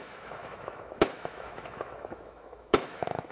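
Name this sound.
fireworks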